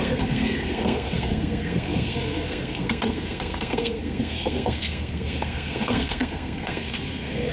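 Scattered light clicks and knocks as a metal-cased car stereo head unit and its plastic wiring-harness plugs are handled and fitted at the dashboard opening, over a low steady hum.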